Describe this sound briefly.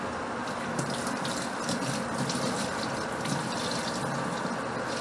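Kitchen tap running into a stainless steel sink, the water splashing over gloved hands as they are rinsed.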